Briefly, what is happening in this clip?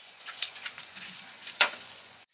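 A steel trowel and hand tools scraping and smoothing wet concrete in short, irregular strokes.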